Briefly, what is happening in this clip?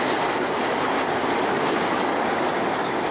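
Motorboat engines running through rough inlet water mixed with the wash of waves and surf, a steady rumble throughout.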